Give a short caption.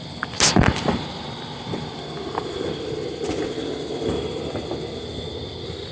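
Handling noise on a phone's microphone: a few short rubs and bumps.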